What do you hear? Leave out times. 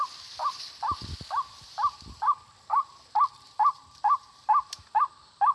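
White-breasted waterhen calling.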